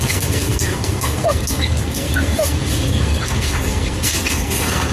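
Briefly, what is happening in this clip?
Grey francolin giving short, soft clucking notes while it pecks and scratches in gravelly soil, with scattered scratchy clicks from the ground.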